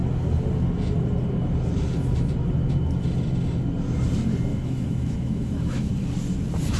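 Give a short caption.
Saarbahn tram heard from inside the passenger car as it runs: a steady low hum of the drive and rolling wheels, with a few light clicks and rattles.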